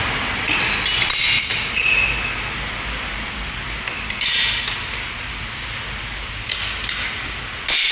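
Sheet glass being broken out by hand along CNC-scored circle lines: about six short, sharp cracking and scraping sounds of glass, spread out one after another.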